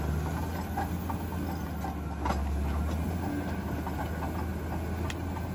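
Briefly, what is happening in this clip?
Komatsu D85EX crawler bulldozer's diesel engine working under load.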